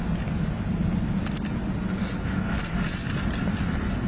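Loud, steady rumble of city street traffic around a moving bicycle, with scattered sharp clicks and rattles on top.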